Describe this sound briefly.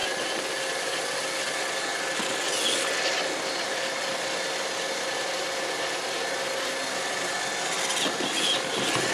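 iRobot Roomba 650 robot vacuum running on a hardwood floor: a steady motor whine over the hiss of its brushes and suction, with a few brief knocks.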